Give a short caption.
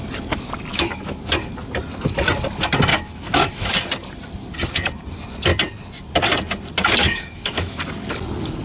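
Metal clanks, clicks and scrapes as a new tubular furnace heat exchanger is handled and fitted into a gas rooftop unit's cabinet.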